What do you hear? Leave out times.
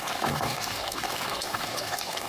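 Chicken and egg stew bubbling in a pan on the stove, a steady hiss with many small pops.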